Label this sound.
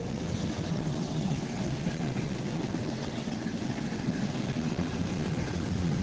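freight train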